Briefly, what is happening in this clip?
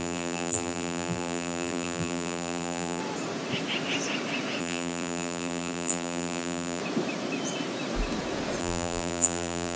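Steady rush of a flowing river.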